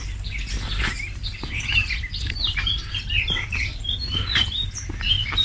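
Small songbirds chirping, with a busy run of short quick chirps from about two seconds in. A low rumble and a few soft clicks lie underneath.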